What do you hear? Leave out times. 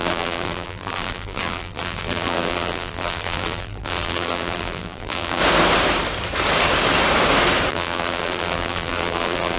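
A heap of individually wrapped fortune cookies being gathered and pushed across a hard floor by hand, the metallic gold wrappers crinkling and rustling.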